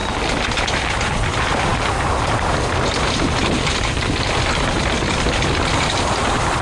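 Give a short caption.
Wind buffeting the microphone during a fast downhill run, a steady rushing noise with a low rumble.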